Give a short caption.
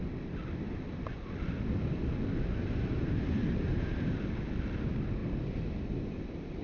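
Wind from the paraglider's airspeed buffeting a camera microphone.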